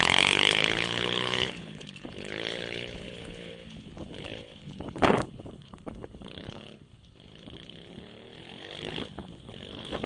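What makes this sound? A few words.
dirt bike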